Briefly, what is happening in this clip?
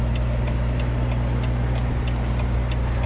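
Semi truck's diesel engine running steadily, heard from inside the cab while driving, with a deep pulsing hum.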